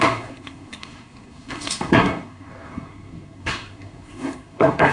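Handling noise: a few short knocks and rustles as fingers work a small circuit board in the alligator clips of a flexible-arm helping-hands stand. The loudest cluster comes about five seconds in.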